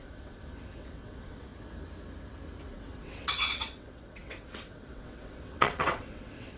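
A metal spoon and dishes clinking: a sharp clink about three seconds in, another about five and a half seconds in, and a few faint taps between, over a low steady hum.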